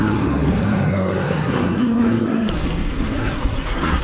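Off-road vehicle engine running at high revs. Its pitch holds steady, then steps down and back up, shifting again about two seconds in.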